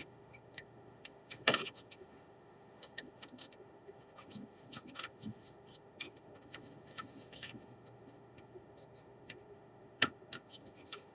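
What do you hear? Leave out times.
Scattered small clicks and light scrapes of hand tools working on a vintage radio chassis.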